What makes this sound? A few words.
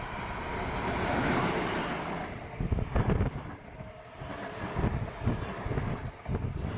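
train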